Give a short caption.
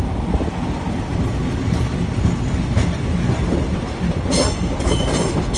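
THN/NKF diesel railcar running along the track with a steady low rumble.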